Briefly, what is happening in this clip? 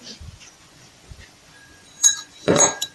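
Dishes or glassware clinking.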